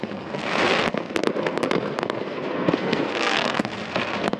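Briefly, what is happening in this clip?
Fireworks display: aerial shells and rising comets going off in a continuous barrage of bangs and crackling.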